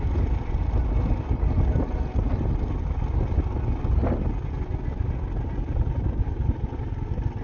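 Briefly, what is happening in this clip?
Motorcycle running on the road.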